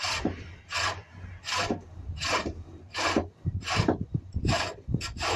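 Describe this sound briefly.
Pole lathe hollowing a cherrywood bowl.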